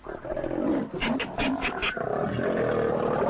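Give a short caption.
Leopard snarling and roaring as it attacks a monkey.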